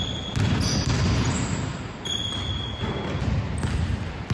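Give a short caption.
A basketball bouncing and thudding on a hardwood court, mixed with many short, high sneaker squeaks as players run and cut, all echoing in a large gym hall.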